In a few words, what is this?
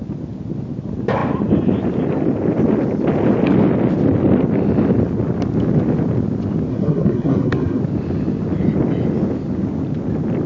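wind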